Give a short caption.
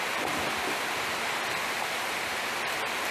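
Steady hiss of broad noise, with a faint click or two.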